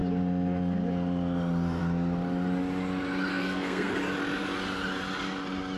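Radio-controlled electric cars running on a track: tyre scrub and skidding that swells as a car passes close in the middle, over a steady pitched hum.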